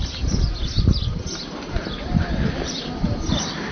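Small birds chirping, many short calls in quick succession, over a low outdoor rumble.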